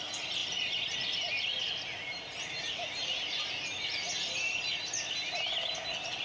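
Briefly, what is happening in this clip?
Many small birds chirping and twittering in a dense, continuous chorus.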